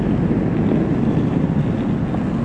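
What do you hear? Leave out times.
Airbus A320-family airliner's twin jet engines at takeoff power during the takeoff roll and climb-out.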